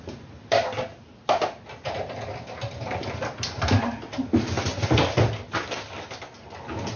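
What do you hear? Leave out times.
Paper and thin metal cutting dies being handled: scattered clicks, taps and paper rustles.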